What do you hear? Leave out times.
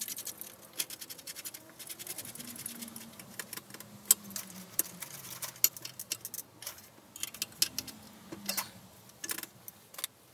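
Small metal assembly hardware clinking and ticking as it is handled and fastened into a hardwood workbench frame.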